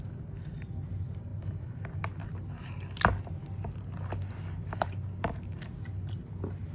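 Scattered short clicks and light scrapes of a wet tortoise being handled in a plastic basin, its shell and claws knocking on the basin, with one sharper knock a little past halfway. A steady low hum runs underneath.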